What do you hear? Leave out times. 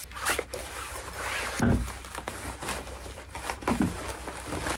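Clothing rustling and a zipper as someone dresses and handles things.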